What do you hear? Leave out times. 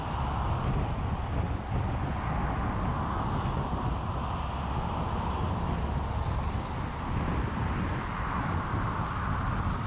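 Steady road traffic noise: motor vehicles going by with a continuous low rumble.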